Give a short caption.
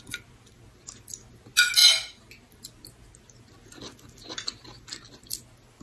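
Close-up mouth sounds of a person eating rice and vegetables by hand.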